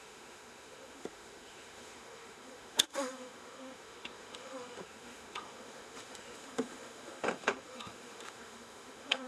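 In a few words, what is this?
honeybee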